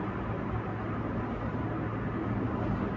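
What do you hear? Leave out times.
Steady road and engine noise heard inside a car cruising on a highway, a low drone under tyre rumble.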